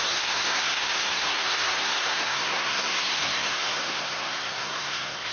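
Ground onion paste sizzling as it fries in hot oil and butter in a kadhai: an even hiss that slowly fades.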